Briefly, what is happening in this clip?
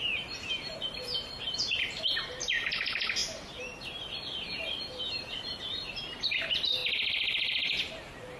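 Several songbirds singing and calling together: overlapping chirps and whistles with a few rapid trills.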